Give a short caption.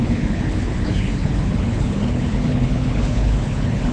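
Street traffic: cars, pickup trucks and motorbikes driving past, a steady low rumble with engine hum.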